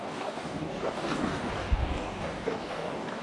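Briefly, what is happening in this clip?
Choppy river water rushing and splashing around an inflatable stand-up paddleboard, with occasional sharp splashes of paddle strokes. Gusts of wind buffet the microphone several times.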